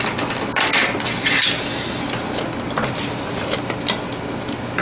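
Chopsticks and bowls clinking against a stainless-steel shabu-shabu pot and tableware as noodles are served: a few short scattered clicks, the loudest about one and a half seconds in, then fainter ticks.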